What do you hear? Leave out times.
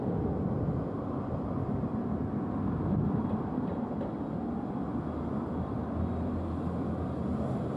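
JR Shikoku 1000 series three-car diesel railcar approaching and passing close by, with its diesel engines running and its wheels running on the rails.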